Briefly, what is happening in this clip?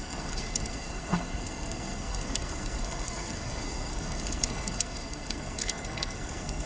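Underwater ambience recorded on a reef.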